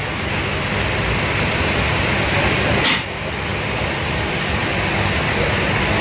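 Steady rushing background noise, with one brief sharp sound a little over two and a half seconds in.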